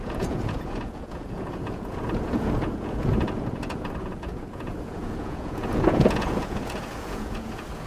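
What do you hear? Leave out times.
Vehicle driving slowly over a rough, muddy dirt trail, heard from inside the cab: a steady noise of tyres on mud and gravel with scattered knocks and rattles as it goes over bumps.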